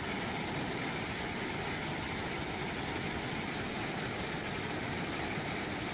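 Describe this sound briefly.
Waterfall pouring down a rock chute, a loud, steady rush of white water that does not change.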